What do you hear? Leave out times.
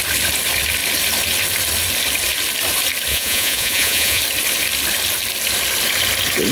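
Hand-cut potato chips deep-frying in a small pot of hot oil.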